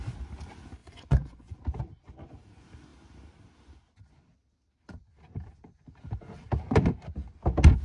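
Rummaging for books inside a vehicle: rustling with a series of knocks and clunks, quiet for about a second midway, then louder thumps near the end as the books are pulled out.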